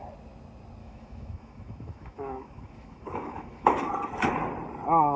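A concrete paving slab being pried up and lifted off soil, a scraping rub with two sharp knocks about three and a half and four seconds in. A man's short held vocal sound follows near the end.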